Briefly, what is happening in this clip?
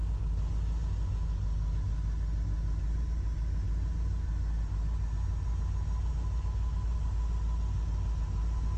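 L79 327 small-block V8 of a 1965 Corvette idling steadily, heard close up from the engine bay.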